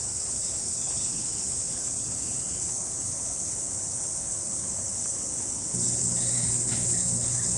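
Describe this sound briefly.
Cicadas singing: a steady, high, shrill drone with no breaks.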